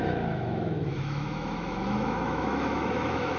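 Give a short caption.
Jeep Grand Cherokee's 5.7-litre Hemi V8 exhaust under hard acceleration, in several pulls whose pitch climbs and drops back at each upshift. The exhaust is first heard stock.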